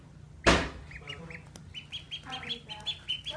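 A sudden loud bump about half a second in, then a duckling peeping in quick, short, high-pitched chirps, about three to four a second.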